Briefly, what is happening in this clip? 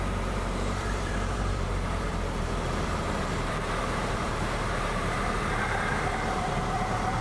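Cessna 172 floatplane's engine and propeller droning steadily in flight.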